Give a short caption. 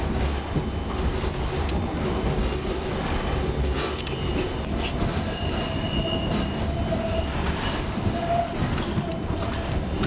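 Running noise inside a moving Budapest HÉV suburban train carriage: a steady low rumble with clicks and rattle from the wheels over the track.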